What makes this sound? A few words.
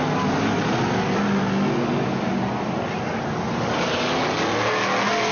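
race car engine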